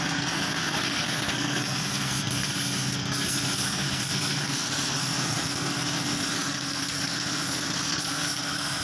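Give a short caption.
An engine running steadily, with the hiss of compressed air from a gravity-feed paint spray gun over it.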